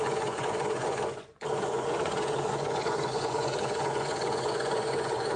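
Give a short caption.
Craftsman 22-inch scroll saw running, its reciprocating blade cutting through a wooden board with a steady buzzing hum.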